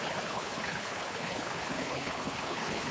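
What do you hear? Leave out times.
Heavy rain falling in a steady, unbroken rushing hiss, with a faint low steady hum underneath.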